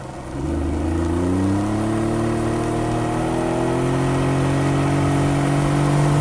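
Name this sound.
outboard motor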